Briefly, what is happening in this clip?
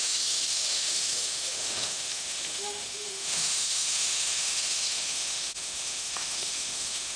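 Corn-flour-coated whiting fillets sizzling in shallow corn or vegetable oil in a frying pan.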